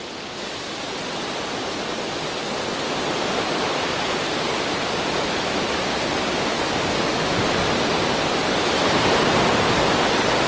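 Sea surf washing onto a sandy beach: a steady hiss of water that fades in and grows gradually louder.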